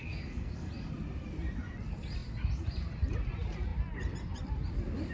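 Outdoor ambience: small birds chirping and twittering in short calls over a steady low rumble.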